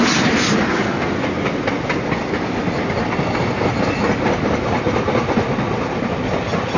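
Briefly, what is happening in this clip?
Garratt steam locomotive passing close and loud.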